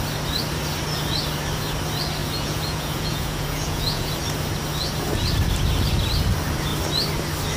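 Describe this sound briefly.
Open-air countryside ambience: many short, high chirps repeat through a faint steady hiss and a low steady hum.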